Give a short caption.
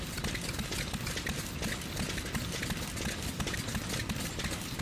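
Single-cylinder hopper-cooled STRONG Type A stationary kerosene engine (2.5 hp, 700 rpm) running with a steady train of regular firing beats.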